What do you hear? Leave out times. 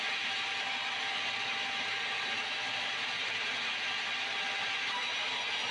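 Large vertical band saw ripping a log lengthwise as it is pushed by hand through the blade: a loud, steady sawing noise without a break.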